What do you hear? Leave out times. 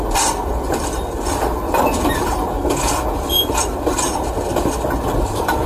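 Freight train cars rolling along the track: a steady rumble with irregular metallic knocks and metal scraping.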